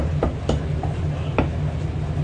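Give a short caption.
Chinese cleaver chopping and tapping roast goose on a thick wooden chopping block: irregular sharp knocks, some spaced out, some in quick runs. A steady low machine hum runs underneath.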